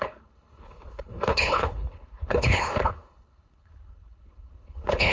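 Three short, sharp bursts of breath from a person: two about a second apart, the third a couple of seconds later.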